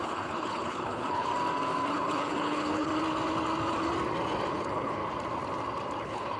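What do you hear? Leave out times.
Sur-Ron X electric dirt bike under way: a motor and drivetrain whine over wind and tyre rush.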